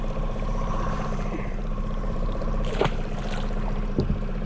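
Boat motor running steadily at trolling speed, with water noise around the hull. Two short sharp sounds, a knock or splash, come about three seconds in and again about a second later.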